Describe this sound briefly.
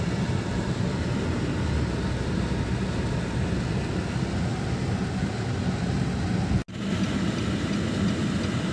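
Steady engine and road noise inside the cabin of a moving car.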